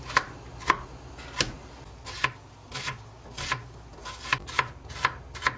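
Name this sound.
knife chopping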